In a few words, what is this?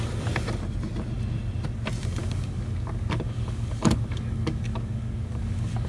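cordless drill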